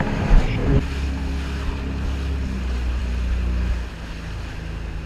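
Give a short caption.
Jet ski engine running under throttle, its pitch rising and falling, with water slapping the hull.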